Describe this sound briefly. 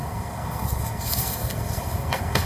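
Low rumbling handling noise from a phone held against cloth.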